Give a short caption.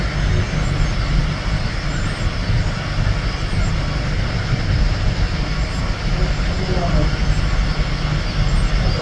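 A 3D printer running a print: a steady low hum with the even whine of the blower fan on the print head, and faint shifting motor tones as the head and bed move.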